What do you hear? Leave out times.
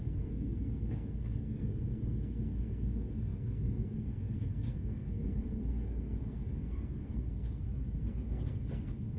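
Train running along the track, heard from inside the driver's cab: a steady low rumble of engine and running gear, with occasional faint clicks from the wheels.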